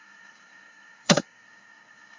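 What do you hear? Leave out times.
Keystrokes on a computer keyboard.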